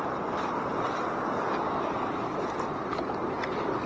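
Steady noise of breaking surf and shallow wash swirling around the legs, mixed with wind on the microphone, sounding dull and muffled, with a few faint splashy ticks.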